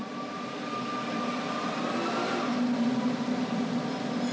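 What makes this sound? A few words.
background noise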